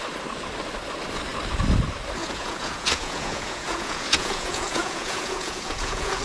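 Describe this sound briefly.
Cross-country skis gliding along a groomed snow track, a steady hiss with wind buffeting the microphone now and then.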